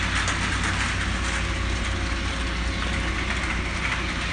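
Hornby OO gauge BR Standard Class 9F model locomotive running along the track: a steady whirr of its small electric motor and the rolling rumble of its wheels on the rails, over a constant low hum.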